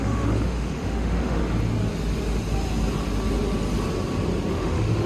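Steady low rumble of street traffic on a wet road, mixed with a passenger plane passing overhead.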